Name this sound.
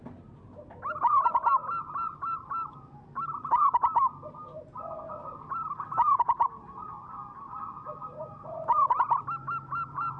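zebra dove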